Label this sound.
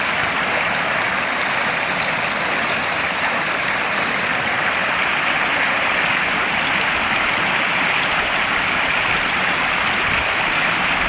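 running water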